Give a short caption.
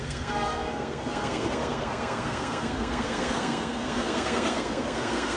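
A Metra express commuter train with double-deck stainless-steel cars passing close at speed.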